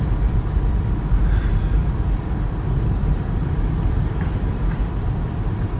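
Freight train cars rolling across a grade crossing, a steady low rumble heard from inside a car.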